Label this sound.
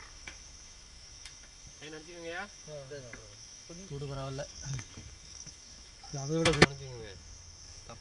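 cricket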